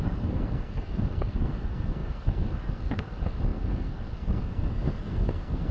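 Wind buffeting the microphone of a bike-mounted camera while the bike rides at about 33 mph, a loud, unsteady rumble mixed with tyre noise on the road. A light click sounds about two and a half seconds in.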